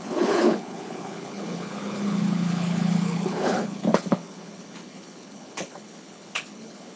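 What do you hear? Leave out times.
Hands handling cables and plugging connectors into a TV mainboard: scattered sharp clicks and knocks of plastic connectors and wires, over a steady background hiss.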